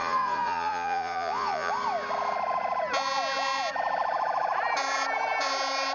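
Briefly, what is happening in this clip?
Several emergency-vehicle sirens going at once, overlapping rising and falling wails with quick yelping stretches, broken by loud truck air-horn blasts.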